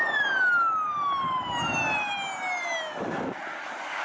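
Police car siren winding down in one long falling tone, from high to low over about three seconds, with a brief lower downward sweep a little after three seconds in.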